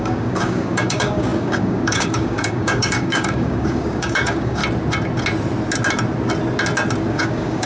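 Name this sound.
hand tools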